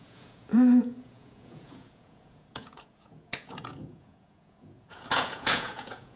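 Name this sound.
breathing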